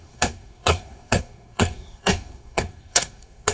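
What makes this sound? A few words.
machete chopping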